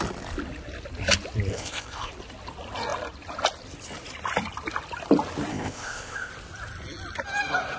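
Canoe paddling: the paddle dipping and pulling through the water with dripping and light splashes, and a few sharp knocks of the paddle against the canoe's hull. A brief pitched sound near the end.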